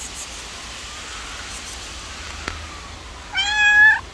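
A tabby-and-white cat gives one meow, about two-thirds of a second long, near the end.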